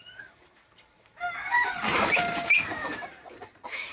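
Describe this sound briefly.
Animal cries: a few faint, falling squeaks.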